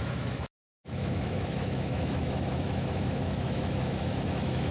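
Vehicle engine and road noise heard from inside the cab: a steady low rumble. It drops out to silence for a moment about a second in.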